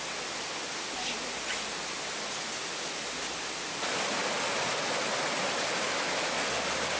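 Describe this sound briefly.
Steady rushing of flowing water.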